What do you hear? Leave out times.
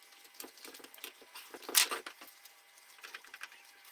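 Intermittent clicks, knocks and short rattles of metal and plastic parts as a Timberwolf 18-inch chainsaw is put back together by hand, its guide bar and chain being refitted, with quiet stretches in between.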